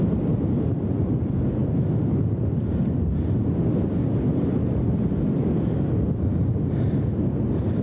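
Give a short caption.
Wind buffeting the camcorder's microphone.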